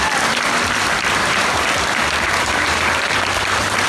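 Theatre audience applauding at a curtain call: many hands clapping densely and steadily, with a brief held high tone near the start.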